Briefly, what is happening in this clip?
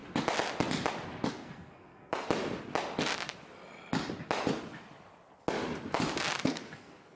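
Consumer aerial fireworks going off.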